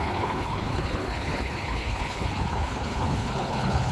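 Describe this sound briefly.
Road traffic passing on a street.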